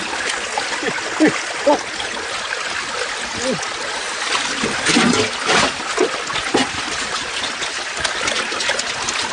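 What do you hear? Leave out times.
Shallow muddy water trickling steadily through a drain channel.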